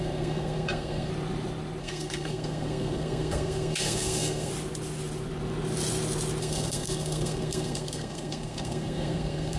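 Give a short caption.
Light clinks and taps of hands working masa dough and filling on a ceramic plate, over a steady low kitchen hum.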